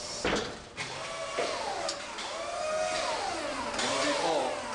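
A 40-horsepower Durovac PowerLift industrial vacuum running, drawing wet activated carbon through its 4-inch hose: a steady rushing hiss with tones that swoop up and down in pitch. Sharp knocks come through it, the loudest about half a second in.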